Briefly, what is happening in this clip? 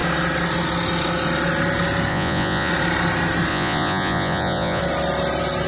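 Water-cooled diamond blade of a CNC bridge saw cutting a granite slab: a steady motor hum under the continuous grinding hiss of the cut.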